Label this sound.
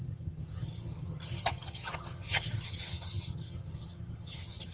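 paper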